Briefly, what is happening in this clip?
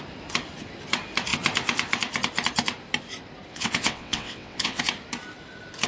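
Metal spatulas chopping and tapping on a frozen steel cold plate as they work a mound of ice cream base: scattered sharp clicks.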